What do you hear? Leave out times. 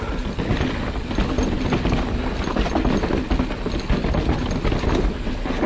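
Giant Reign 29 mountain bike rattling and clattering over rough singletrack, with a dense run of irregular knocks from the tyres, suspension and chain over a low rumble.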